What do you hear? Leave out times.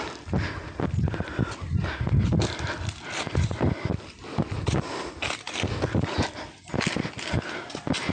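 Footsteps of people walking on a dry dirt footpath, an uneven run of short crunching steps with the rustle of dry grass and brush.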